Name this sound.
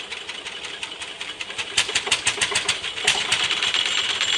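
tractor engine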